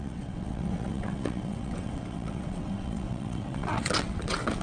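Foil coffee bag handled and torn or pulled open by hand, with a few light clicks early and a run of crisp crinkling from about three and a half seconds in. A steady low hum runs underneath.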